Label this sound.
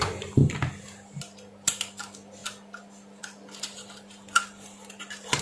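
desoldering gun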